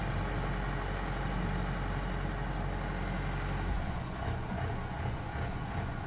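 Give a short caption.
Kubota DC-95 GM combine harvester's engine running steadily.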